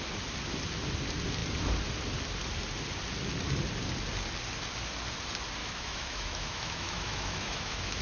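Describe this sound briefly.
Steady rain.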